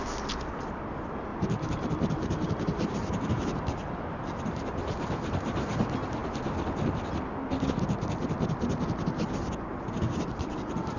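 A marker scratching across lined notebook paper, writing words in quick strokes in several short runs with brief pauses. The writing stops about a second before the end.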